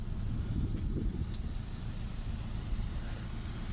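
Low, uneven rumble of wind buffeting the microphone, with a faint click about one and a half seconds in.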